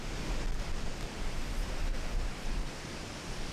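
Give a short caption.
Wind gusting on the microphone over the steady rush of ocean surf on a beach, with low rumbling buffets that rise and fall.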